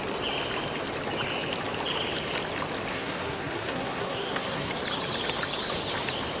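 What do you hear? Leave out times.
Steady rush of flowing water, like a stream.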